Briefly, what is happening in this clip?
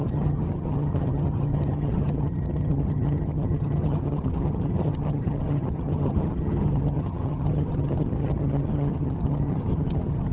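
Steady rush of airflow over the microphone of a camera mounted on a hang glider in flight, a deep, even rumble. A faint, broken high tone comes and goes.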